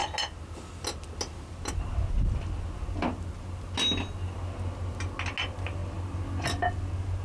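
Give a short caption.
Kitchen utensils and pots clinking and knocking: irregular sharp metallic clicks, some ringing briefly.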